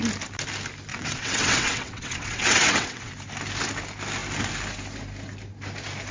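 Clear plastic wrap and bubble wrap crinkling and rustling as wrapped chair parts are handled and lifted out of a cardboard box, with the loudest rustles about one and a half and two and a half seconds in. A steady low hum runs underneath.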